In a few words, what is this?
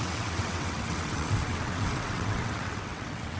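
ambient noise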